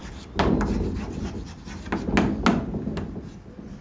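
Chalk scratching and tapping on a blackboard in a series of short strokes as a word is written.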